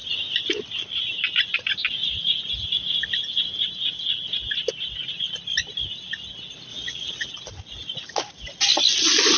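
Steady high-pitched insect chorus, with scattered steps and rustles of rubber boots in grass. Near the end there is a louder swish as the boots brush the grass close by.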